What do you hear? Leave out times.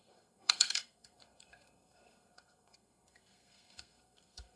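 AM5 CPU socket being clamped shut: the steel load plate and retention lever clacking as they are pressed down and latched.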